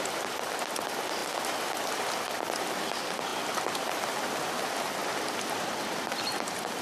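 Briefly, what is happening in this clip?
Steady rain falling on the river's surface, an even hiss with frequent sharp, irregular ticks of single drops.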